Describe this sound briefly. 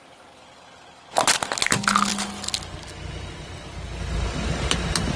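A car tyre crushing objects such as a bell pepper and plastic or rubber toys: several separate bursts of crunching and cracking that start and stop abruptly, with a car engine running low between some of them.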